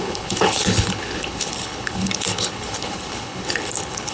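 Adhesive tape being peeled up from a laptop screen's display cable connector by fingertips: faint crinkling with a few small sharp ticks, the loudest about two and a half seconds in.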